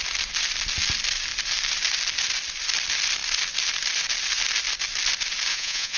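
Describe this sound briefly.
Steady crackling static hiss, strongest in the high range, with no tone or voice in it.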